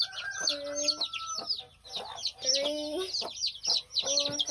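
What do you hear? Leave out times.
A brood of newly hatched chicks peeping constantly in quick, high cheeps, while the broody hen sitting with them gives about five low, drawn-out clucks.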